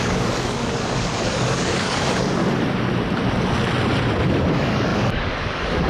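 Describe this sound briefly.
Sea surf washing onto a sandy beach, a steady rushing noise, with wind rumbling on the microphone.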